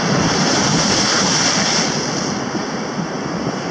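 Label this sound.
ocean waves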